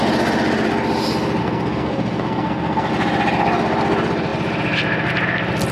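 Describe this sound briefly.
Small gasoline engine of a Frontier OS27 portable bandsaw mill idling steadily, with a few short knocks from the cant and a removable bunk being moved on the steel track.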